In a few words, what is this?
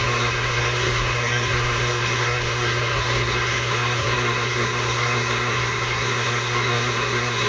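lathe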